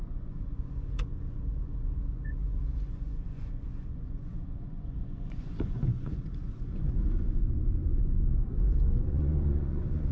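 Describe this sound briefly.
Cabin sound of a 2019 Volkswagen Polo with its 1.0-litre three-cylinder petrol engine, driving along with steady engine and road rumble.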